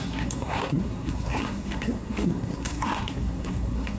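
Mouth chewing a bite of crispy breaded fried chicken wing, the coating crunching faintly and irregularly.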